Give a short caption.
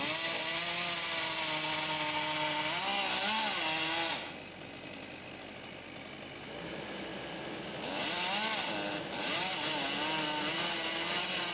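Chainsaw at full throttle cutting into the trunk of a corkscrew willow, its pitch wavering as it loads in the wood.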